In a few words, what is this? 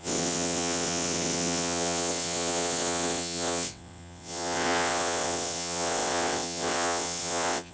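airbrush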